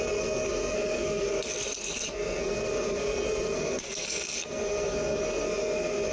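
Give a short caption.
Arc welding with a stick electrode on a steel door hinge: the arc crackles and sizzles continuously over a steady hum.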